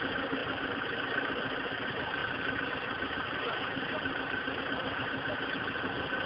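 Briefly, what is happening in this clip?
Off-road Jeep engine running at low revs as the Jeep crawls over logs and stumps on a trial course.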